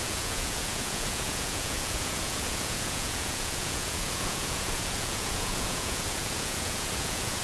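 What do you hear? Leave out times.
Steady hiss of an open microphone's noise floor, like static.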